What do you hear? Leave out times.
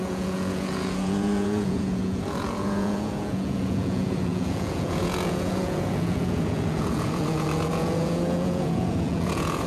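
Motorcycle engines running at freeway speed: a steady engine note whose pitch rises and falls a little as the throttle is worked during wheelies, with several brief bursts of rushing noise.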